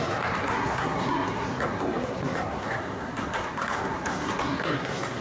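Table tennis balls clicking quickly and irregularly off bats and table tops during rallies, with more rallies at neighbouring tables adding to the clatter in a large hall.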